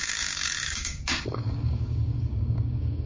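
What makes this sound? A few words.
ratchet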